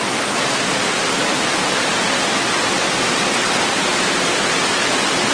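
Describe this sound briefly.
Steady rain falling on coconut palms and grass: an even, unbroken hiss.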